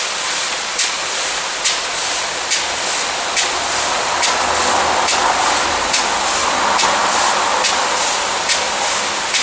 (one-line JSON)
{"title": "Póvoa de Varzim, Portugal - Corn watering Balazar", "date": "2016-08-19 22:45:00", "description": "Watering of corn at night, some cars, Zoom H6", "latitude": "41.41", "longitude": "-8.65", "altitude": "48", "timezone": "Europe/Lisbon"}